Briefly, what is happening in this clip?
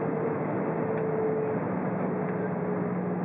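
Inside the cabin of an Airbus A320 with its engines running: a steady rush of engine and air noise.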